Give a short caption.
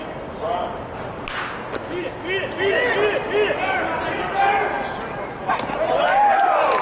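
Scattered shouting voices from a baseball crowd.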